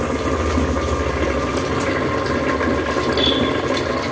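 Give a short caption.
Chicken masala gravy bubbling steadily at a boil in an aluminium pot, with a few light clicks scattered through.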